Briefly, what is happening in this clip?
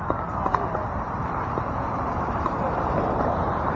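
Pickleball paddles striking plastic balls: sharp, irregular pops, some louder than others, over a murmur of distant voices.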